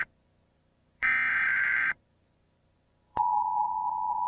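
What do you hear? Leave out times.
Emergency Alert System header tones opening a required monthly test.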